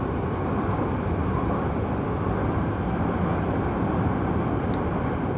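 MTR Tung Chung line A-train electric multiple unit running, a steady rumble of wheels on rail and running gear heard from on board, with a brief thin squeal about four and a half seconds in.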